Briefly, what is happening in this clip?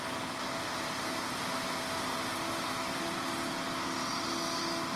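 Excavator engine running steadily, a constant mechanical drone with a whine over it that wavers slightly in pitch.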